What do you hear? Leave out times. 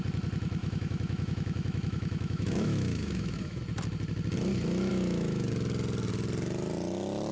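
Motorcycle engine idling with an even, pulsing beat.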